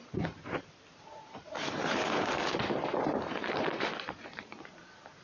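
Pencil scratching on paper in quick strokes: a dry, scratchy rustle lasting about two seconds, after a couple of light clicks.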